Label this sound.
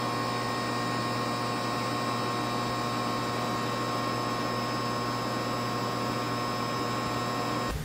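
neon sign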